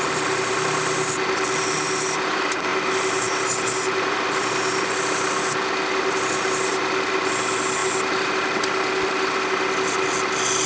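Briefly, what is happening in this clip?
Wood lathe running with a steady motor hum while a pointed tool is pressed into the spinning apple wood again and again, each pass a short scrape, cutting decorative lines into the blank.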